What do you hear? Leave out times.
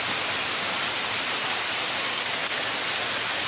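A steady, even hiss with no pitch, unchanging throughout, with a few faint clicks on top.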